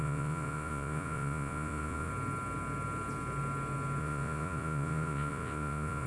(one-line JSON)
{"title": "Van Buren State Park, South Haven, Michigan, USA - Van Buren State Park", "date": "2021-07-23 14:40:00", "description": "Recording outside a building in Van Buren State Park.", "latitude": "42.33", "longitude": "-86.31", "altitude": "197", "timezone": "America/Detroit"}